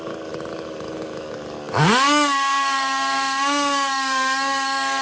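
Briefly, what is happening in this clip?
Husqvarna 395XP two-stroke chainsaw ripping a fir log lengthwise on an Alaskan chainsaw mill, running at high revs with its pitch sagging now and then as the chain loads up in the cut.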